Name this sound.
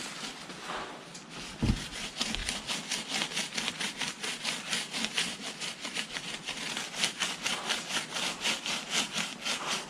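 stencil brush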